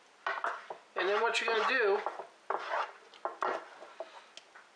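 A spoon scoops a thick cream cheese chicken and broccoli mixture out of a pan. It knocks and scrapes against the pan in a string of short sharp clicks, and the loudest knock comes a little past the middle.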